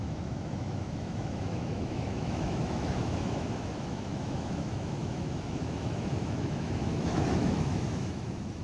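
Ocean surf breaking and washing up a sandy beach, the foaming swash running over the sand and draining back as backwash. The rush swells twice, loudest about seven and a half seconds in.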